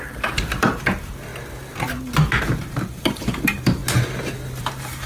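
Irregular faint clicks and knocks from a hand-cranked paper crimper as a CD is forced into its rollers and handled. The disc jams in the rollers instead of crimping.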